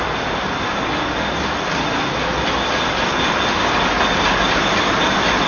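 Steady rushing noise with a low rumble and a faint high-pitched whine.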